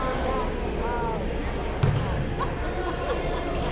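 A basketball bounced once, hard, on a hardwood gym floor about halfway through, over the chatter of voices in the gym.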